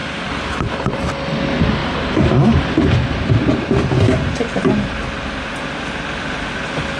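Handling noises from a glass tarantula enclosure: two sharp clicks about half a second in, then a couple of seconds of clicking and rattling as metal feeding tongs are taken out and the mesh screen lid is closed. A fan hums steadily underneath.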